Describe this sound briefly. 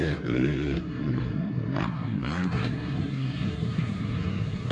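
Dirt bike engine revving hard and backing off again and again as the rider goes over motocross jumps, its pitch climbing and dropping. A short stretch of wind on the microphone comes before it.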